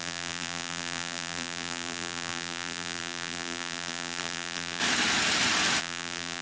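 N scale model passenger train rolling along the track: a steady rattling hiss of small metal wheels on rail as the cars pass.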